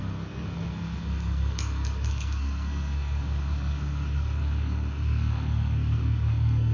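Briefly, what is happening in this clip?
Small pink rabbit washing machine running with a steady low hum, with a few light clicks and ticks over it.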